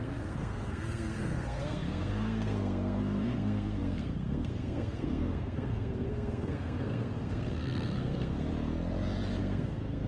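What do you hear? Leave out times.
Dirt bike engine under race load, revving up and down over and over as the throttle is worked and gears change.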